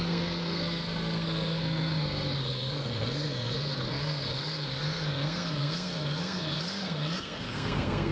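International Harvester hot farm pulling tractor's 466-cubic-inch diesel engine at full power under sled load. The engine note holds steady, then from about one and a half seconds in its pitch swings up and down over and over, about once a second, until a change near the end.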